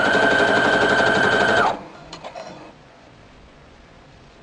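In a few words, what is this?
sewing machine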